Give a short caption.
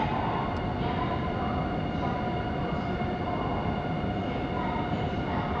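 Tohoku Shinkansen E5 series Hayabusa coupled to an E6 series Komachi passing straight through the station at very high speed.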